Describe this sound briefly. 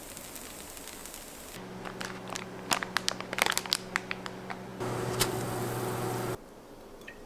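Vegan bacon strips sizzling and crackling in a frying pan as tongs turn them. After a cut, a plastic instant-noodle packet is crinkled and handled.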